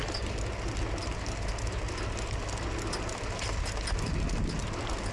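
Cycling on a paved path: wind rumbling on the microphone and tyre noise, with scattered light clicks and rattles. It grows louder in the second half.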